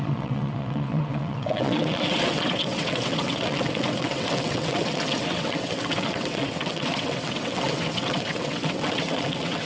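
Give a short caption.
Drum-style chicken plucker running with a scalded bird tumbling against its rubber fingers.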